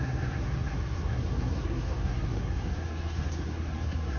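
2013 Chevy Silverado 2500HD engine idling steadily at about 950 rpm, cold, heard from inside the cab. The engine has started normally with its repaired camshaft position sensor wiring, and the sensor signal is now counting.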